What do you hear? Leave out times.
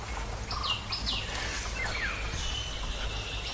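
Birds calling.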